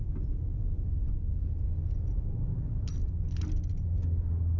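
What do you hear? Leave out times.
Steady low rumble of a truck's diesel engine idling close by, with a few small clicks and rattles of wire connectors being handled.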